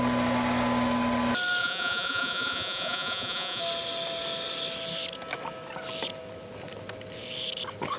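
A steady hum with a few held tones that stops about four and a half seconds in, then scattered knocks, clicks and scrapes as a long PVC pipe is worked down through its rubber seal into a plastic drum.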